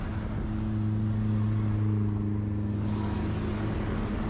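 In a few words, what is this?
vehicle engine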